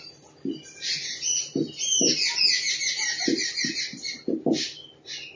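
Writing on a board: a run of high, short squeaks from the writing tip, densest around the middle, with soft taps from the strokes.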